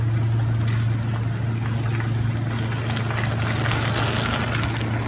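A steady low machine hum, with the crunch of bicycle tyres rolling over gravel as the bikes come closer.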